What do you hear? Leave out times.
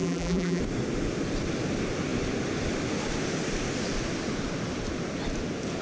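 Ocean surf washing up the beach with wind on the microphone.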